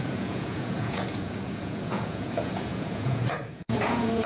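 Chef's knife chopping on a wooden cutting board, a few sharp knocks as it cuts through carrot and then through Brussels sprouts.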